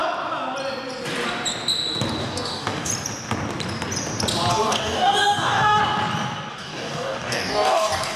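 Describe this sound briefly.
A basketball bouncing on a wooden gym floor during play, with players' voices calling out, echoing in a large indoor sports hall.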